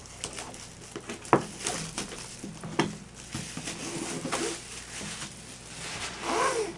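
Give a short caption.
Cellophane shrink wrap being torn and crinkled off a cardboard box, with scattered sharp clicks and taps as the plastic is pulled away and the box is opened.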